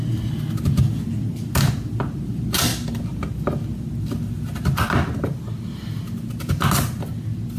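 Chef's knife cutting through hard kabocha squash and knocking down onto a wooden cutting board: several sharp knocks, one every second or two, two of them close together about four and a half seconds in.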